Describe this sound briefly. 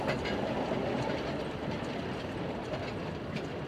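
Amemiya No. 21 narrow-gauge steam locomotive and its coaches running past, wheels clicking over the rail joints.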